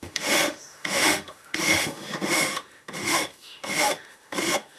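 Hand file being pushed across a small steel block, smoothing a rough-sawn wing-nut shape. About seven even strokes, roughly one every 0.7 seconds, stopping shortly before the end.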